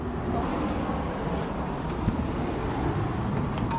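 Steady outdoor background noise, a low rumble like distant road traffic. A couple of steady high tones start just before the end.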